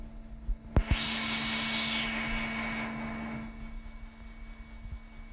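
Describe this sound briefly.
A motor-driven household appliance whirring loudly and steadily.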